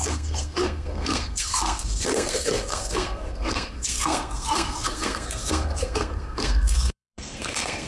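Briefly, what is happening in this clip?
Ice crunched between the teeth close to the microphone in quick, irregular bites.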